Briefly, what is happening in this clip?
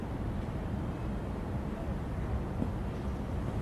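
Steady low outdoor rumble with no clear single source.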